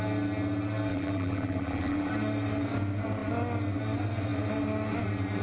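DJI Phantom quadcopter's propellers humming steadily at a close, constant pitch as the drone hovers low over the ground.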